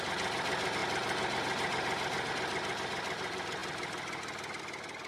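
Excavator diesel engine running steadily with a fast, even knock, gradually fading out toward the end.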